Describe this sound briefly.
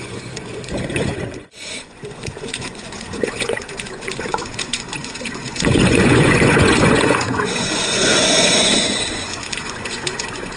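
Scuba diver's regulator breathing heard underwater through a waterproof camera housing.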